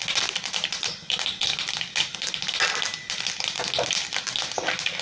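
Mustard seeds, chana dal and urad dal crackling and sizzling in hot sesame oil in a kadai, the tempering stage of a South Indian stir-fry. It is a rapid, irregular patter of small pops.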